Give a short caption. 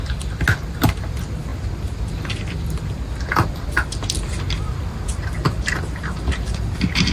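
Cat crunching dry kibble from a dish: faint, irregular crunching clicks that come in bunches of several at a time.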